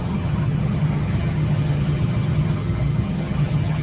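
Steady outdoor background noise: a low rumble, like distant traffic or an engine, under a constant high hiss.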